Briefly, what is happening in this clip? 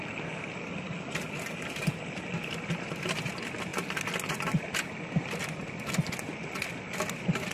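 Irregular clicks and taps of stiff plastic and wire being handled: slotted strips of blue PVC pipe bound with wire, worked and fitted by hand.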